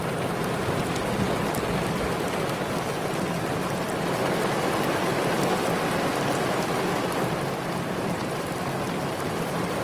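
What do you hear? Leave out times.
Rainstorm beating on a vehicle, heard from inside the cabin.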